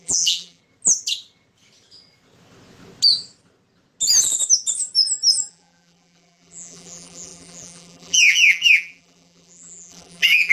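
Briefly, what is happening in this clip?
Orange-headed thrush singing in its cage: short, varied phrases of whistled and rapid repeated notes with brief pauses between them. The bird is singing strongly while still in moult.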